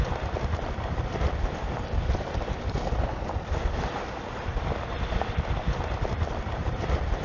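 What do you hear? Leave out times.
Car driving on a gravel road: steady low road rumble with a dense clatter of small stones under the tyres and a faint steady hum.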